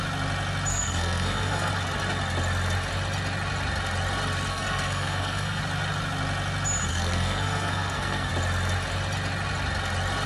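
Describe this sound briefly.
Heavy diesel engine of earthmoving machinery running steadily.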